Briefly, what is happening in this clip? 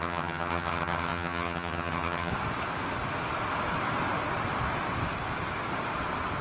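Heavy rain pouring steadily in a severe thunderstorm.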